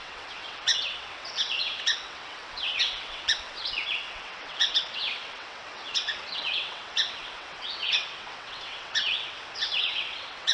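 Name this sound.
bird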